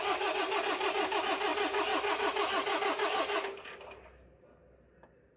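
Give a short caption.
BharatBenz 1214 truck's diesel engine being cranked by its starter motor for its first start after a head gasket repair, turning over in a steady rhythmic pulse without catching.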